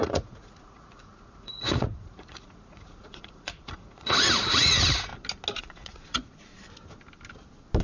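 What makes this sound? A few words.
drill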